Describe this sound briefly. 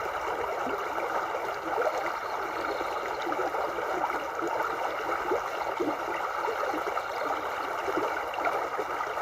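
Shallow river running over stones in a riffle: a steady babbling rush of water.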